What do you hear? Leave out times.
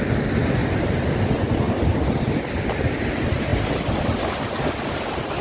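Continuous rushing outdoor noise of wind and a fast, white-water mountain river.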